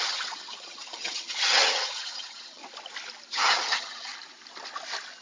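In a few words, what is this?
water splash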